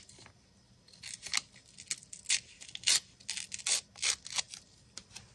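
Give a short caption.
Washi tape being peeled off its roll and torn into strips by hand: a string of faint crackles and small sharp snaps.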